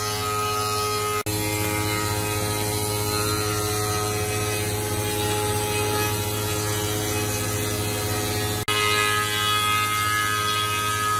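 Spindle moulder (shaper) running and cutting the edge of a board as a roller power feeder drives it past the cutter. It is a steady, loud machine noise with a constant hum, broken for an instant twice, about one and nine seconds in.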